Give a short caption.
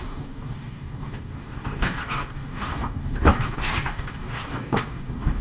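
A paperback book being handled: scattered paper rustles and a few soft knocks, about six in all.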